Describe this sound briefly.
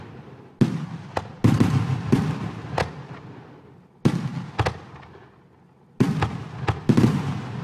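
Simulated fireworks from a computer fireworks program.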